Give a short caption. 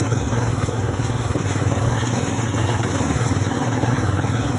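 Can-Am Defender side-by-side utility vehicle running steadily as it drives through a muddy field track, its tyres churning through wet mud.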